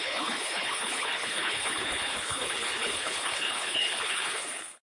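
Steady rush of running river water, with a faint high pulsing drone above it and a few short high chirps. The sound cuts off abruptly near the end.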